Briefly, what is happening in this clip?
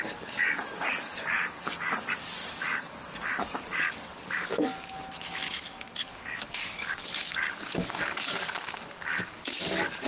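Cooking clatter of a large aluminium pot and a metal colander: scattered clicks and scrapes as chestnuts and boiled rice go into the pot.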